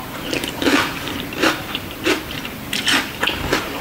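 A person chewing a big mouthful of khanom jeen rice noodles in curry, heard up close: a faint run of soft, wet chews and mouth clicks, roughly one every half second.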